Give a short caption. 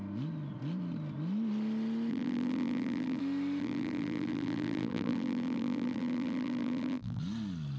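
Honda Gold Wing motorcycle engine pulling hard through the gears.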